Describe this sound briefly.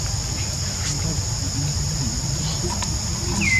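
Steady high-pitched insect drone, like cicadas or crickets.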